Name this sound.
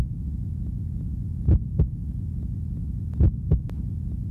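intro soundtrack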